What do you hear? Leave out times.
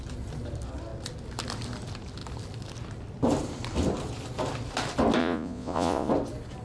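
Rustling and crinkling of fresh flower stems and leaves, alstroemeria and iris, as a large hand-held bouquet is handled and arranged.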